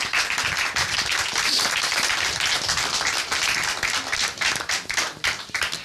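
Applause from a small audience: many hands clapping, thinning out and dying away near the end.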